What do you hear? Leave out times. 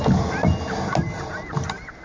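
Mourning dove cooing over the lapping of water against a kayak, with a few sharp knocks of paddle or hands against the boat.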